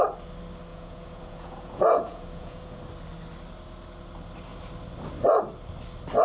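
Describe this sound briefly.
Akbash dog barking at a fence.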